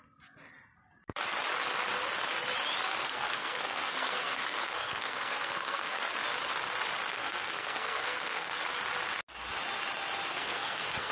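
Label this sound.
crow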